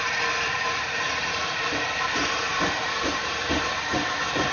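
GWR 1400 class tank engine No. 1450 hissing steam steadily as it moves slowly with a train of goods wagons. From about halfway in, a soft knock repeats about twice a second.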